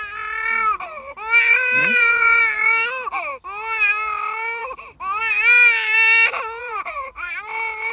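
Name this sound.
baby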